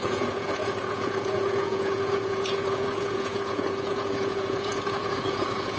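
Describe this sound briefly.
Eating sounds: a few sharp crunches from chewing fried salted fish and rice by hand, over a steady droning hum.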